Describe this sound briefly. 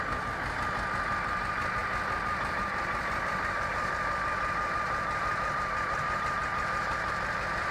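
Competition pulling tractor's large engine idling steadily: a fast, even firing beat with a steady high whine over it.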